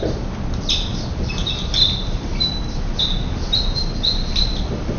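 Dry-erase marker squeaking on a whiteboard while words are written: about a dozen short, high squeaks in quick strokes.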